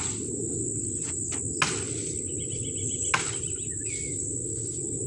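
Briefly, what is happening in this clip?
Chopping blows of a blade into the wood of a mango tree.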